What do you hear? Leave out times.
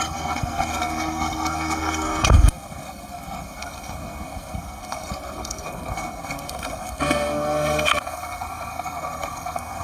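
Motorized surfboard running across the water with a steady, even sound. Three sharp pops break in.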